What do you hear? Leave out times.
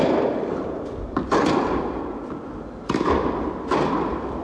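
Tennis rally.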